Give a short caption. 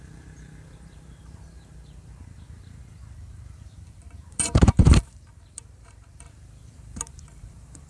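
Sharp metallic knocks and clinks as a small bird pecks and shifts about on the rim of a metal feeding pan.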